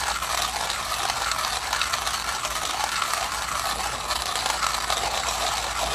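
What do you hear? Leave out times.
Millwright hand coffee grinder being cranked, its burrs crushing coffee beans in a continuous crunching rasp that rises and falls evenly with the turns of the handle.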